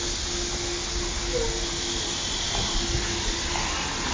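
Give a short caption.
Outdoor city street ambience: a steady low rumble and hiss of distant traffic, with a faint steady hum.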